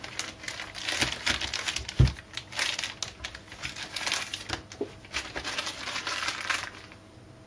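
Plastic packaging crinkling and rustling as a hot air rework pencil and its hose are unwrapped, with a dull thump about one and a half seconds in. The crinkling stops about a second before the end.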